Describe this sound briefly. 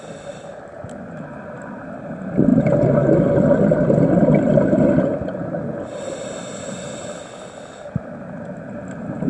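Scuba breathing through a regulator underwater.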